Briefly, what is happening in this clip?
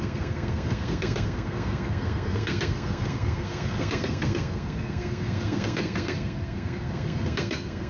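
Double-stack container freight train rolling past: a continuous rumble of steel wheels on the rails.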